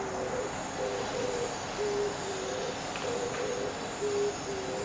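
Oriental turtle dove cooing: a low, hooting phrase of several notes, repeated about every two seconds.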